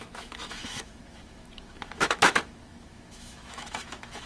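Rustling and light clicking as a board game box and its contents are handled, with a short cluster of rattling clicks about two seconds in.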